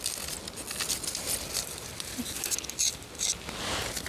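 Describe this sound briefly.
A small knife cutting through crisp sea kale stems.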